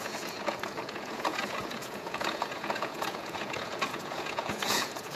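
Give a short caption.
Steady rain, a continuous hiss dotted with the small ticks of individual drops.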